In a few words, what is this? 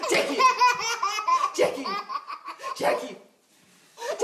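baby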